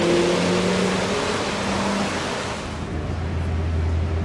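Supercar engine accelerating away, its note rising and then holding steady before fading, under a loud hiss that drops away about three seconds in, leaving a low steady hum.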